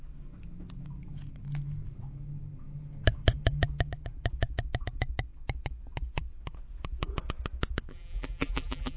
Soundscapes > Other
Water bottle filling up noise
I tried to make a water bottle sound using two plastic knives recorded using a condenser microphone
improvised, plasticknives, Waterbottle